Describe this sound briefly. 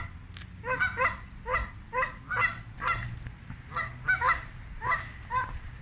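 A flock of Canada geese honking over and over.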